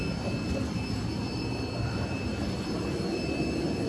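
Steady droning hum and hiss of aquarium equipment (air pumps and filters running on the shop's tanks), with a few faint steady high-pitched whines over it.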